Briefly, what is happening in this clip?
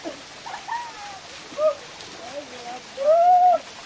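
Small waterfall pouring and splashing onto rock and onto a man standing under it, a steady rush of falling water. Over it come his whooping calls and laughter.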